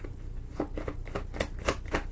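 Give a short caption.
A tarot deck being shuffled by hand.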